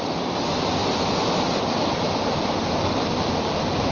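A steady rushing noise, even and unbroken, that swells slightly in the first second.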